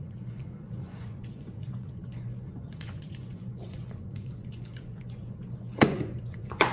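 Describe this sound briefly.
Grated parmesan cheese shaker being shaken over a pizza slice: faint rattling taps and rustles.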